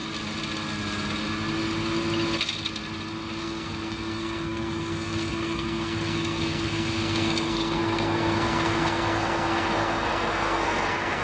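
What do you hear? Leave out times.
Tractor engine running steadily under load while driving a rear-mounted flail mulcher that whirs and chops through tall grass and weeds.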